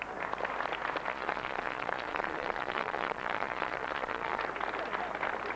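A large crowd applauding, a dense, steady clapping that holds at an even level throughout.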